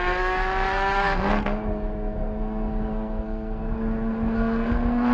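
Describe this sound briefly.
Porsche 991.1 GT3 RS's naturally aspirated 4.0-litre flat-six under acceleration, its pitch climbing steadily through each gear.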